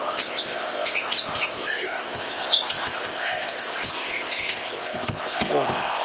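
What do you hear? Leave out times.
Live basketball game sound on a hardwood court: sneakers squeaking, the ball bouncing and a crowd murmuring.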